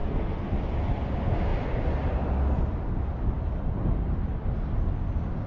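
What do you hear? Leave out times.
Street traffic and wind noise heard while riding a bicycle, a steady rumbling wash of passing vehicles.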